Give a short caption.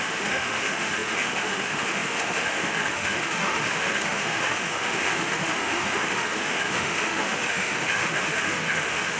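Heavy rain falling steadily, a continuous even hiss of a downpour.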